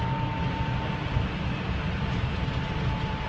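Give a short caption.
Kanazawa Seaside Line rubber-tyred automated guideway train running along its elevated guideway, heard from inside the car. A steady low rumble from the running gear.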